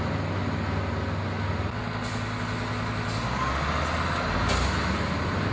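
Asphalt distributor truck's engine running steadily, with four short hissing bursts in the second half.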